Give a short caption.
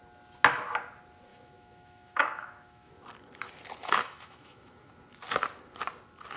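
Kitchen utensils and containers being handled.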